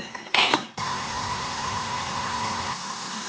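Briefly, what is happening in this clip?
Nespresso Vertuo capsule coffee machine brewing: a couple of clicks and a clunk.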